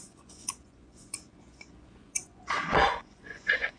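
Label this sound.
throat clearing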